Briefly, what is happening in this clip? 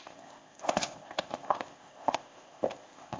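Wire whisk beating thick egg-yolk custard cream (pastry cream) in a stainless steel saucepan, its wires clicking and scraping against the pan's sides and bottom in an irregular run of taps.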